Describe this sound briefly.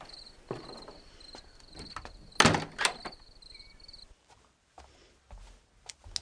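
Footsteps and knocks around a wooden door.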